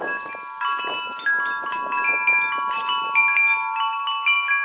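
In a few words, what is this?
wind chime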